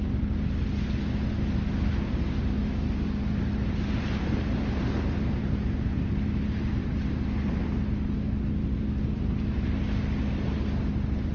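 The 'Starboard' noise-masking sound from the Bose Sleepbuds 2 sound library: a steady low droning hum under a rushing hiss, swelling gently twice, about three and a half and nine and a half seconds in.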